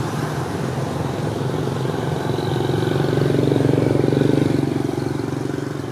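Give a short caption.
A faint motor vehicle passing.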